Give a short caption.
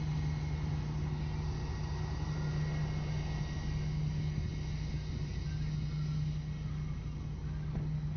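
Airbus A320 jet engines running as the airliner taxis on the runway: a steady low hum under several high whining tones.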